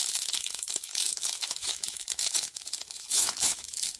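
Foil wrapper of a trading-card pack crinkling and tearing as it is opened by hand, with a louder burst of rustling near the end.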